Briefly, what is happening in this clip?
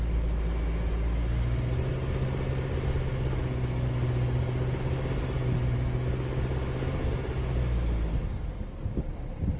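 Vehicle driving through sand on all-terrain tires.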